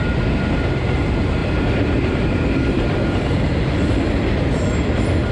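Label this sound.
freight train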